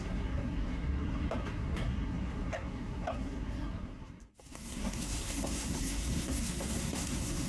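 Rice frying in hot oil in a wok, a steady sizzle, stirred with a wooden spatula that makes light scraping ticks. The first half is a low hum with a few sharp pops; after a brief drop about halfway, the sizzle comes in loud.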